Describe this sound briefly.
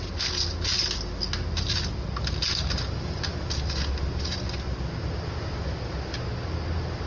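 Scattered clicks and taps of a plastic Honda Vario 150 headlight housing being handled and worked on with a small handheld tool.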